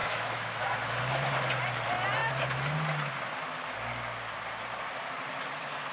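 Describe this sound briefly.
A Jeep's engine drones low as it crawls a rocky dirt trail, heard from a hood-mounted camera, with scattered knocks and rattles.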